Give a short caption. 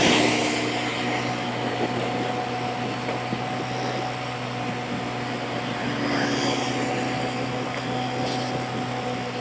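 Motorbike engine running steadily at cruising speed, heard close up from a camera mounted on the bike, with a steady hum and road and wind noise. A few brief louder swells of noise come and go.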